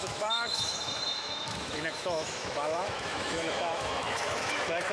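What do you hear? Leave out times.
A basketball bouncing on a hardwood court amid players' voices and shouts, echoing in a large domed hall.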